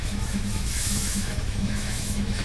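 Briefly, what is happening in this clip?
Rubbing and scraping handling noises from a tripod and ball head being turned over in the hands.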